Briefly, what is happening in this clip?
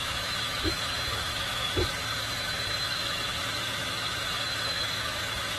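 Creality Falcon2 22 W laser engraver running an engraving job on plywood: a steady whir and hiss with a high, even whine, and a few faint clicks.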